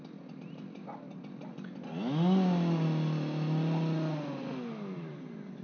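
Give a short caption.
Two-stroke chainsaw idling.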